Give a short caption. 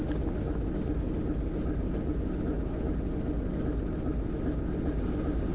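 Diesel engine of a TEM2UM shunting locomotive running steadily under load during post-repair load testing, heard from inside the cab as a constant low rumble.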